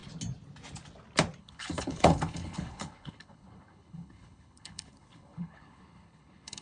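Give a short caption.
Conventional fishing reel being cranked to bring in a hooked fish, its gears clicking and ratcheting. Knocks of handling sound among the clicks.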